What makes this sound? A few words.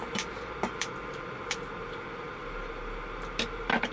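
scissors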